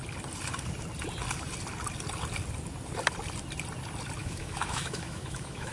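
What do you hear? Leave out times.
Shallow water in a flooded rice paddy splashing and sloshing in irregular bursts as a person wades through it and gropes in it with his hands.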